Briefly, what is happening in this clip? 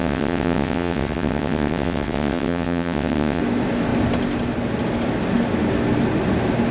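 Steady highway vehicle noise.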